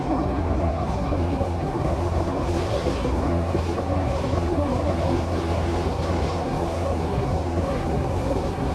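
Electric mincer-type grinder crushing khaman dhokla, its motor running with a steady, loud hum while crushed strands are pushed out through the die plate.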